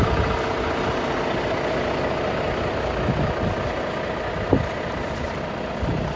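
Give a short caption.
A vehicle engine idling steadily.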